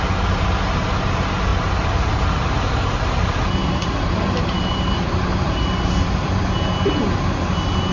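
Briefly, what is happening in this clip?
Diesel train engine running with a steady low rumble.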